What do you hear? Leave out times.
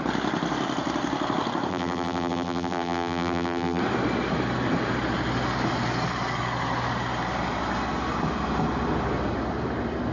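KiHa 47 diesel railcars of the Iyonada Monogatari train passing close by, the diesel engine running and the wheels rolling on the rails.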